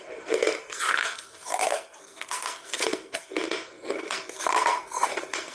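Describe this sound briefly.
A person biting and chewing hard pieces of chalk.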